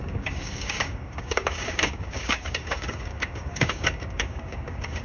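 Irregular clicks, knocks and scrapes of a cooking utensil against a metal wok and an aluminium foil tray as thick, sticky peanut-brittle mixture is poured out and pushed flat. The loudest knock comes right at the start.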